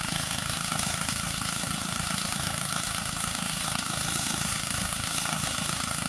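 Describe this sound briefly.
KAAZ LZ600 walk-behind weed mower's engine running steadily as it cuts through tall grass and weeds.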